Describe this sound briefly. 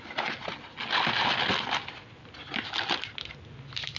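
Plastic candy wrappers and packaging crinkling and rustling in irregular bursts, with sharp clicks, as a hand rummages through a heap of twist-wrapped sweets and lifts out a small cardboard box.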